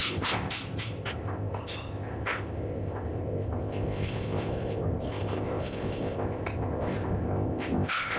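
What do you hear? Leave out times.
Stick welding on a steel-tube chair frame, with the arc crackling in spells.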